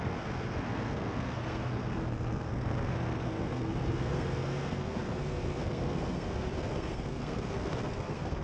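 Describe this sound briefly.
Open-wheel dirt modified race car's V8 engine under racing load, heard from inside the cockpit: a loud, continuous engine note that rises and falls with the throttle over a steady rush of noise, dipping briefly a few times as the driver eases off.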